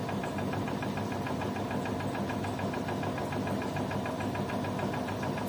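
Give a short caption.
Two LG direct-drive front-loading washing machines running together, a steady motor hum and whine with an even, fast rhythm from the turning drums.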